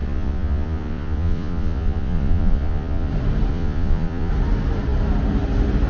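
City street ambience: a steady rumble of road traffic.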